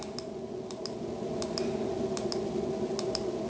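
Light, regular clicks, about three a second, from the controls of a Power-Z KM003C USB-C tester as its menu is scrolled down step by step, over a steady low hum.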